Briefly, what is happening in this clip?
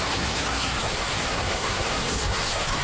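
Steady rain falling.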